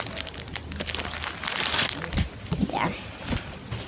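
Paper tissue being pulled out and crumpled: faint crinkling and rustling with many small clicks, busiest about two seconds in.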